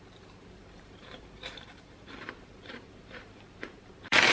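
Puffed rice cake (Snack a Jacks caramel) being chewed: a few faint, irregular crunches. A sudden loud rush of noise comes near the end.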